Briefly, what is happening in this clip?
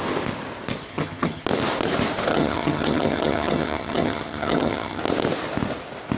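A 239-shot 1.3G firework battery firing.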